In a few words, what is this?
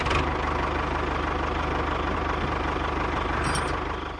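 tractor engine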